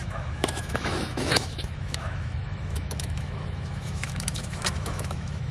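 Plastic wiring-harness connectors and wires being handled by hand: scattered small clicks and rattles, busiest between about a half and one and a half seconds in, over a steady low hum.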